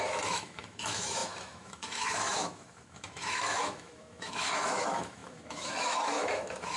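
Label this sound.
spoon scraping pan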